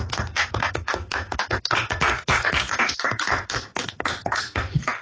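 Hand clapping at the end of a talk: quick, dense claps that stop abruptly about five seconds in.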